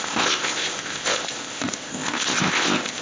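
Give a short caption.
Gear being rummaged out of canvas motorcycle bags by hand: irregular rustling, crinkling of plastic snack packets and small knocks.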